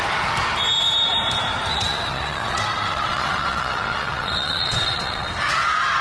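Volleyball gym ambience: ball hits and thuds echoing in a large hall over steady spectator chatter, with a few short high squeaks and a swell of crowd noise near the end.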